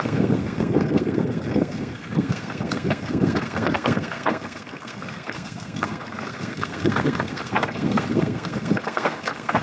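Mountain bike descending a rough dirt singletrack: tyres on dirt and stones, with the bike clattering over bumps in quick, irregular knocks, and wind on the microphone.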